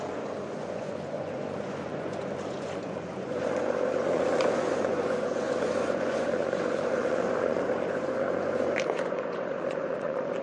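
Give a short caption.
Steady outdoor droning background, with a few short clicks and scrapes of fishing tackle being handled.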